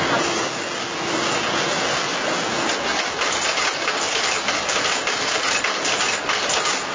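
Shoe-factory machinery running: a steady mechanical noise with rapid clicking and clattering, the sharp ticks coming thicker over the second half.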